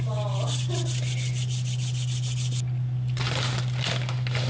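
A person's voice talking faintly in the background, over a steady low hum and a rough hiss that cuts off suddenly just under three seconds in.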